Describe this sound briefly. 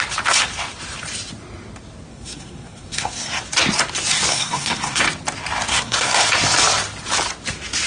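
Paper rustling and shuffling as a stack of cut paper collage pieces is flipped through by hand.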